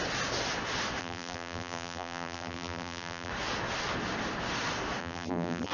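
Handheld whiteboard eraser rubbing across a whiteboard in repeated back-and-forth strokes. A louder knock comes about five and a half seconds in.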